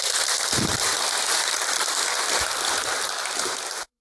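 Audience applauding steadily in a lecture room, cut off abruptly near the end.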